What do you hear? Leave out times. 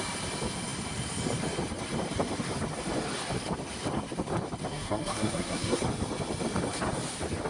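Motorcycle riding at speed: dense wind and road rumble over the microphone, with the engine running.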